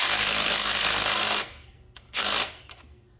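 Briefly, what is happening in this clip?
DeWalt 20V cordless impact driver with a socket running down a bolt.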